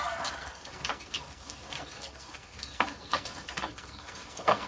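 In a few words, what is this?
rooster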